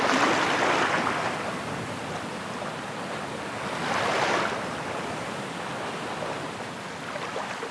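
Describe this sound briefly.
Waves washing in on a shore.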